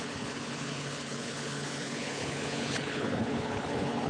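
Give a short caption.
Atlas Copco GA160 oil-injected rotary screw air compressor running, a steady mechanical drone with several constant hum tones.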